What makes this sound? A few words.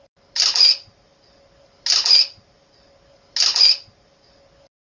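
camera shutter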